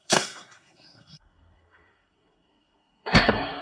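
Two sharp bangs about three seconds apart from a homemade PVC alcohol-fired toy gun shooting 5.5 mm steel balls at a matchstick target. The second bang is louder, with a longer fading tail, and one of the shots knocks a matchstick out of the target.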